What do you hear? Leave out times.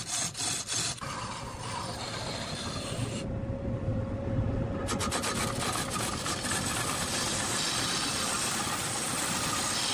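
A turning tool cutting into a large piece of wood spinning on a lathe: a loud, steady rasping full of rapid ticks.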